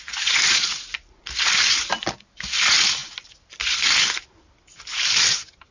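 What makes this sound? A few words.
paper rubbing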